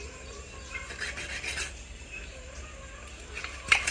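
Knife scraping and slicing through raw chicken against a wooden chopping block while cutting the meat off the bone, a faint rasping, with a couple of sharp knocks of the blade on the block near the end.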